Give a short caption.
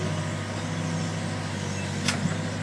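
Mini excavator's diesel engine running steadily while the hydraulics work the bucket against a boulder.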